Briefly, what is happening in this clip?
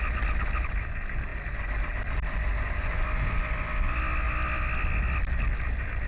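Small two-stroke bicycle engine kit (F80) running under way on a rough dirt track.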